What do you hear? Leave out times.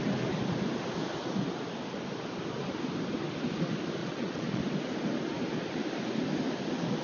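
Ocean surf breaking and washing up a beach, a steady rushing noise, with wind buffeting the microphone.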